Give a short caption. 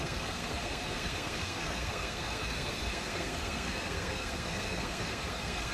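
Refrigeration compressor on a Hussmann Protocol rooftop rack running with a steady hum and a few constant tones.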